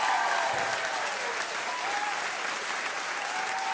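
An audience applauding, with a long cheer held near the end.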